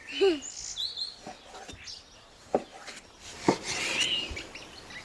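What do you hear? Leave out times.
Knife cutting raw beef on a wooden cutting board, with a few sharp knocks of the blade against the board. Small birds chirp now and then.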